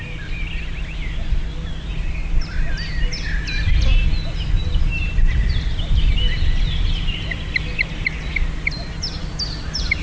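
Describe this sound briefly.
Ospreys calling at the nest.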